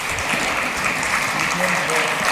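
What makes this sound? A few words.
applause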